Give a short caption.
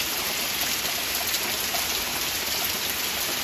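Steady rain: a constant hiss with many small drop ticks scattered through it.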